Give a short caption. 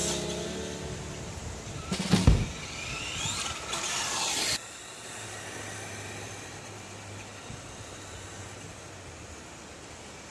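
Radio-controlled Traxxas Slash trucks' electric motors whining in short rising bursts as they speed up, several times over.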